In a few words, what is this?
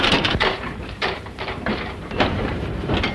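train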